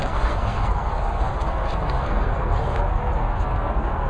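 Steady outdoor background noise on a handheld microphone: a low rumble with a hiss over it, and a few faint ticks.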